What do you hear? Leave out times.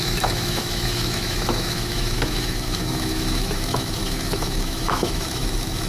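Loop trimming tool shaving leather-hard clay from the base of a pot spinning on an electric potter's wheel: a steady scraping over the wheel's steady hum, with a few sharp clicks.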